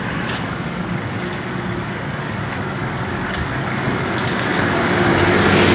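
Road traffic on wet pavement: a steady background of engines and tyres, with one vehicle's engine and tyre hiss growing louder over the last two seconds as it passes close.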